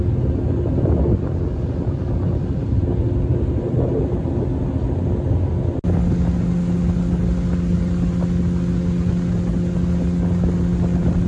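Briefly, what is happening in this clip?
A small boat's outboard motor running steadily at speed, a steady drone with wind and rushing water on the microphone.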